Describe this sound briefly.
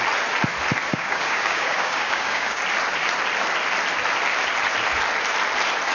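A large audience applauding steadily and at length.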